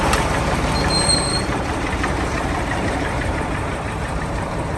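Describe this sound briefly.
Vintage Ruston-Bucyrus 10-RB cable-operated backhoe working: its engine runs steadily, with occasional sharp clanks and knocks as it digs.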